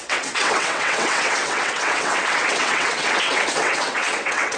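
Audience applauding, many hands clapping steadily; it starts right at the beginning.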